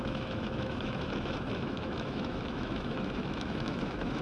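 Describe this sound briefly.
Automatic car wash running around the car, heard from inside the cabin: a steady, even rushing of water spray and air against the body.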